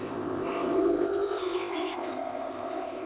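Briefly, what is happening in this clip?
Alfa Romeo GTV6 race car's V6 engine running hard on track, passing close by several times. The engine note climbs under acceleration and drops as the car goes past.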